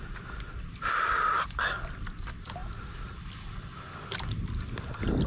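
Low, steady rumble of wind on the microphone aboard a small boat, with scattered light clicks. A short breathy rush comes about half a second in, and a heavy low thump near the end is the loudest sound.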